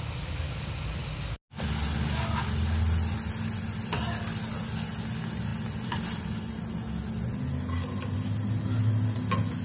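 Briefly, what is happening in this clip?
Chicken pieces frying in shallow oil in a pan, a steady sizzle, with a few light clicks of a metal slotted skimmer and strainer as the pieces are lifted out.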